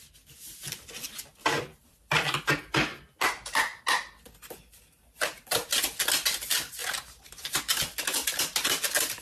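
A tarot deck being shuffled by hand: quick runs of clicks and flutters as the card edges strike one another. The clicks come in short groups at first and grow into a dense, fast run in the second half.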